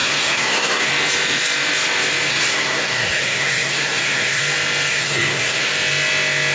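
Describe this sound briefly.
Pressure washer running steadily: the loud hiss of its water jet spraying a motorcycle's frame and wiring area, over a steady hum from the machine.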